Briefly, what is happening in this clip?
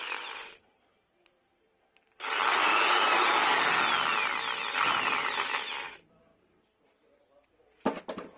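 Electric drill with a thin steel axle pin in its chuck, running in two bursts.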